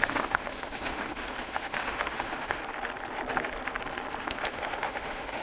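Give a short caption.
A Haibike SDURO HardNine 1.5 e-mountain bike being ridden: steady tyre and riding noise with scattered clicks and rattles from the bike.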